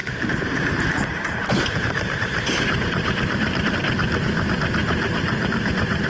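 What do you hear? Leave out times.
Rushing wind on a skydiver's helmet camera: a steady whistling roar in freefall, turning rough and fluttery as the parachute deploys.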